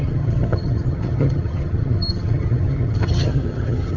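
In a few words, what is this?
smoothie machine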